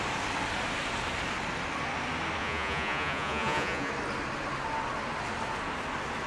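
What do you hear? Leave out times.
Steady city street traffic on a wet road: cars, buses and trucks running and passing, their tyres making a constant hiss over a low engine rumble.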